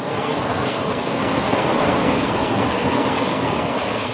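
Steady rushing of a river's flowing water, an even noise with no separate events.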